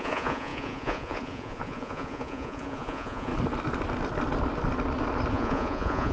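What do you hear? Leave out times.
Mountain bike riding downhill: wind rushing over a handlebar-mounted action camera's microphone, with tyre noise and knocks and rattles from bumps.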